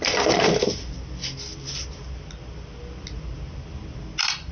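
Rustling handling noise for about the first second as the phone is moved, then a single short, sharp click about four and a half seconds in, fitting the Infinix Hot 10 smartphone's camera shutter as a photo is taken.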